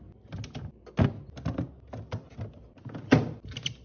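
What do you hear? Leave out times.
Glass jars, cans, vegetables and plastic containers being set down and slid into place on refrigerator shelves, door bins and the crisper drawer.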